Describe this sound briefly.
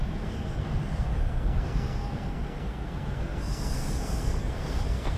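Yamaha MT-03 660's single-cylinder engine running with a steady low rumble.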